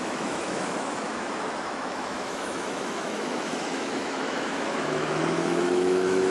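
Highway traffic passing close by: a steady rush of tyre and wind noise as a truck goes past. About four and a half seconds in, a car engine's hum comes up louder and drops slightly in pitch as it passes.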